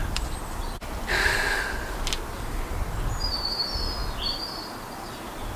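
A few faint clicks from the push button of a handlebar LED bike light as it is switched into its bright beam, over steady outdoor background noise. A brief rush of noise comes about a second in, and a few high bird chirps about three and a half seconds in.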